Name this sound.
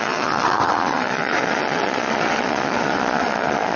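traffic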